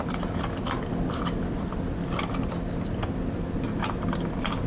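Small, irregular clicks and taps of a 1/6 scale toy M2 Browning's miniature ammunition belt being handled and pushed into its feed tray, with a few sharper clicks about a second in, midway and near the end.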